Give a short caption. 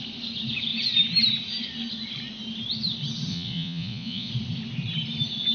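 Chorus of many small birds chirping and singing at once, dense and continuous throughout, over a steady low hum.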